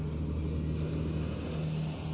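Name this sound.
diesel train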